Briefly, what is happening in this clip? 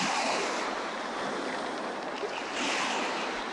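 Small waves washing up a pebble beach.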